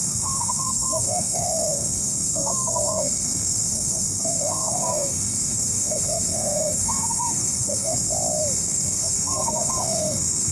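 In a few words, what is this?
spotted dove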